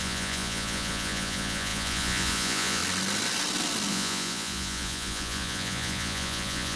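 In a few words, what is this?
diesel engine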